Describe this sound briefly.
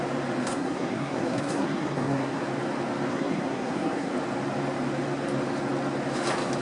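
Popcorn being eaten by the handful: scattered short crunches and crinkles of the snack bag, over a steady low hum.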